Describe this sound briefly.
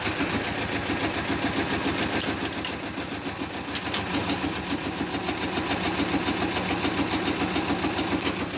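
Farm tractor's diesel engine running steadily under load with a fast even knock of its firing strokes, while pulling a potato ridger through the rows, heard from the driver's seat.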